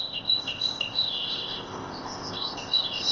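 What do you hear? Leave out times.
Great tit singing: a simple two-note phrase, high-pitched, repeated over and over in the 'teacher, teacher' rhythm, over a steady background hiss.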